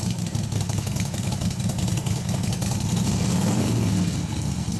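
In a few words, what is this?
motorcycle engine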